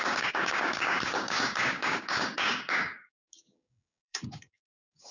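Applause from a small group, many quick claps lasting about three seconds and then stopping suddenly. A few scattered clicks and a short soft rustle follow.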